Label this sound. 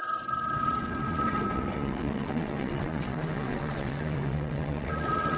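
telephone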